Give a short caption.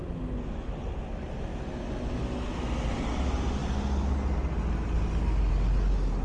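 City street traffic, with a van driving past close by.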